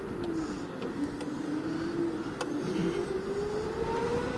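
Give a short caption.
Electric go-kart motor whining, its pitch rising and falling several times as the kart slows for corners and accelerates out of them.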